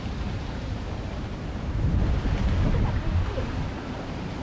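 Wind buffeting the microphone with a rumbling low flutter over the steady rush of small waterfalls pouring into a rock pool; a stronger gust comes about two seconds in.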